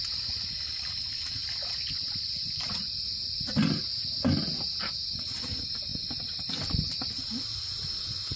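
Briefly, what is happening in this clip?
Steady, high-pitched insect chorus.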